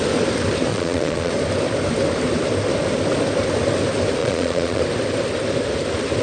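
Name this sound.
stream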